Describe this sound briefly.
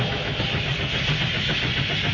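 Steam locomotive working hard up a grade with a passenger train: fast, even exhaust beats over steam hiss, growing louder as it approaches.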